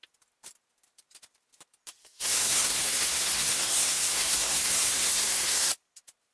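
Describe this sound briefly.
Oxy-acetylene torch flame hissing loudly in three long stretches as it heats a part on a tractor's front axle to loosen it.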